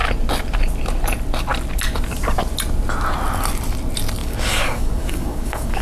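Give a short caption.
Close-miked biting and chewing of pizza: repeated crisp crunches and wet mouth clicks.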